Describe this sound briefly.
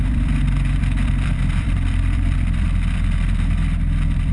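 Harley-Davidson Road Glide Custom's V-twin engine running at cruising speed under a steady rush of wind and road noise, the engine note shifting a couple of times as the throttle changes.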